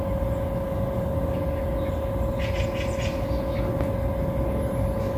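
Steady low rumble with a constant mid-pitched mechanical hum, and a few faint brief high chirps about two and a half seconds in.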